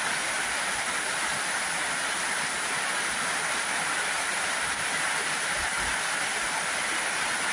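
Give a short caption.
Heavy tropical rain pouring onto corrugated metal roofing and the ground, a dense, steady hiss with no let-up.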